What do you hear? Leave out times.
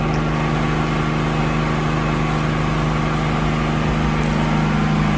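Generator engine running at a steady speed: a constant, even hum.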